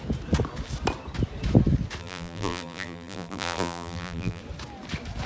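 Tennis rally on a clay court: tennis balls struck by rackets with sharp pops, the loudest about one and a half seconds in and another about three and a half seconds in, with players' footsteps scuffing and sliding on the clay between shots.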